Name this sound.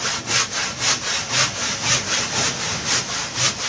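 hand saw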